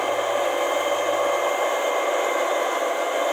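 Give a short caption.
Rice combine harvester running steadily while harvesting: an even whirring machine noise with a faint high whine.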